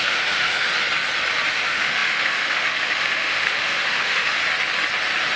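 Gravel pouring off the raised body of a dump truck: a steady rushing rattle of stones sliding out onto a pile.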